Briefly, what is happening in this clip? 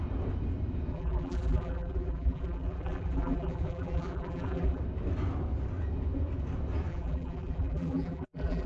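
Freight train rolling along, a heavy steady low rumble of wheels on rail with scattered clanks and knocks.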